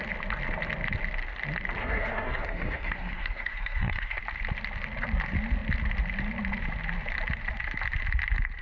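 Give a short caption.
Underwater ambience: a muffled, even hiss.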